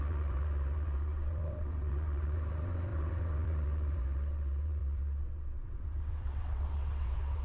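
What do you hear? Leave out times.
Stock quad-tip exhaust of a 2021 Subaru WRX STI's turbocharged 2.5-litre boxer four, heard right at the tips while driving: a steady low rumble. Its pitch shifts a few times as the revs change, with road and wind hiss underneath.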